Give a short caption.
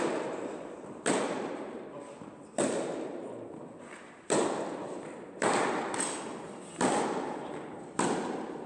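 Tennis rally.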